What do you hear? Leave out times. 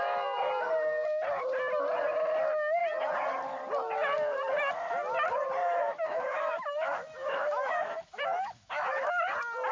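A pack of hunting dogs baying while running a rabbit, several voices overlapping.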